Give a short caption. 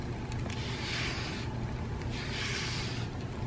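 A grooming brush swept through a cat's fur in repeated strokes.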